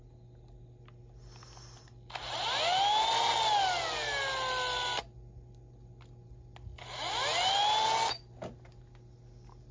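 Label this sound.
drill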